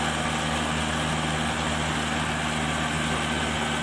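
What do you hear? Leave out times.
Shibaura SD3000 tractor's diesel engine running steadily at a constant speed while it pulls a rotary levee-forming attachment through paddy mud.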